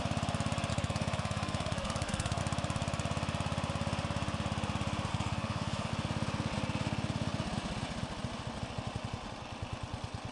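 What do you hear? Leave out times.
Sears Suburban 12 garden tractor's Briggs & Stratton engine running steadily under load as it drags two spruce logs.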